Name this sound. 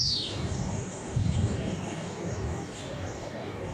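bird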